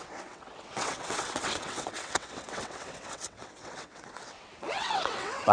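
Nylon tent flysheet rustling as the door panel is handled and hung back, with a single sharp click about two seconds in.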